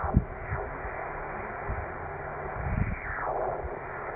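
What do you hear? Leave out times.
Band noise from a Yaesu FT-450D shortwave transceiver's speaker: a steady hiss cut off sharply above the voice passband.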